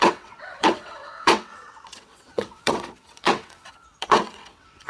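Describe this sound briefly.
Hatchet chopping into a bamboo pole.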